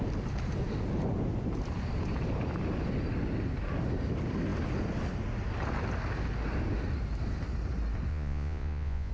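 Wind buffeting the microphone of a camera on a moving mountain bike, a steady rushing noise heavy in the low end, with the rumble of knobby tyres rolling over dirt and then pavement.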